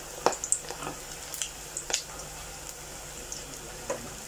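Bhajias (chilli bite batter fritters) deep-frying in hot oil in a stainless steel pot: a steady sizzle with scattered sharp pops and crackles, more of them in the first couple of seconds.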